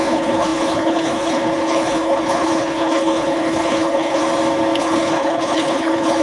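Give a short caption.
Thiel Duplex 158 milling machine running at a steady speed with a steady whine, turning a Wohlhaupter UPA5 boring head that is cutting out a plastic bearing seat. Faint, regular ticks sound over the whine.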